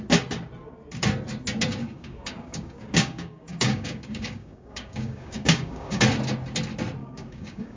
Sound effects > Objects / House appliances
DOORCab-Samsung Galaxy Smartphone, CU Metal Mailbox, Open, Close 01 Nicholas Judy TDC
A metal mailbox opening and closing. Recorded at Lowe's.
foley, mailbox, Phone-recording, metal, open, close